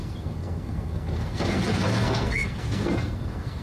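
Outdoor garden ambience: a low steady rumble with faint rustling, and a single short bird chirp about two and a half seconds in.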